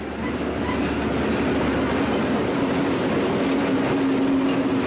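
Freight train rolling past close by, the last of its diesel locomotives and then freight cars going by: a loud, steady rumble of wheels on rail with a steady hum underneath.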